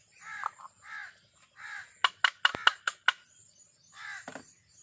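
Crows cawing over and over, roughly two caws a second. In the middle, a quick run of about seven sharp clicks is the loudest sound.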